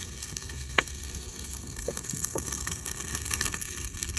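A small fire of plastic bottles and food wrappers crackling, with a few sharp pops (the clearest about a second in) over a faint steady hiss and a low rumble.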